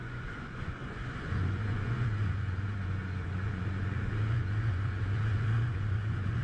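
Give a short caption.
Sport motorcycle accelerating hard through several quick upshifts, its engine note rising in steps over heavy wind rush on the bike-mounted camera.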